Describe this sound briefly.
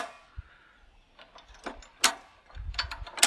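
Ratcheting high-lift jack being worked as it is readjusted.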